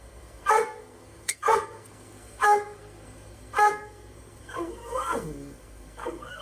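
A dog barking four times, about a second apart, followed by a run of softer calls that waver up and down in pitch, with one sharp click between the first barks.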